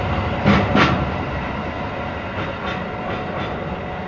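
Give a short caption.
Freight train of hopper wagons rolling through.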